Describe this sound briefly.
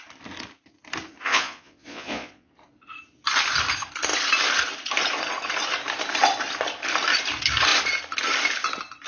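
Clear plastic bag crinkling as a load of miniature stainless-steel and plastic toy pots, pans and dishes is shaken and tipped out, the little steel pieces clinking and clattering against each other and onto a tabletop. The handling comes in long irregular stretches with two short pauses.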